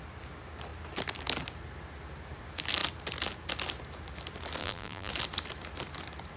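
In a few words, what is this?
plastic bag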